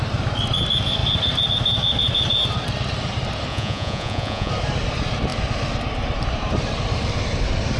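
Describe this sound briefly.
Heavy, low rumbling rotor and engine noise of large military aircraft, the Marine One helicopter flight, running loud and steady.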